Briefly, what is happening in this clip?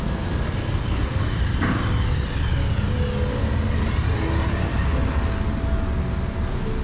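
Road traffic on a city street: a steady low rumble of passing car and scooter engines.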